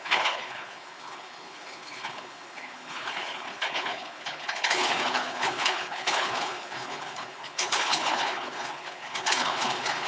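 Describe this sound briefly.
Hyundai hydraulic excavator at work: its engine runs under load while metal debris clanks, scrapes and crunches again and again, in uneven surges.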